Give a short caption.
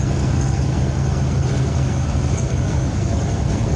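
MAZ-203 city bus under way, heard from inside the passenger cabin.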